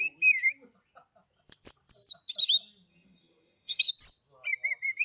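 Oriental magpie-robin (kacer) singing in the loud, open ngeplong style: three bursts of clear whistled notes that sweep up and down, with short quick trills, separated by pauses of about a second.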